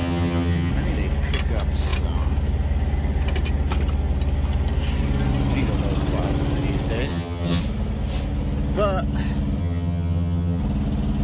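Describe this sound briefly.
Truck engine idling steadily, with scattered knocks and rustles from the phone being handled.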